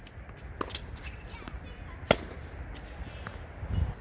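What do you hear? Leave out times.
Tennis balls struck by a racket during forehand practice, sharp pops of ball on strings with softer bounces between.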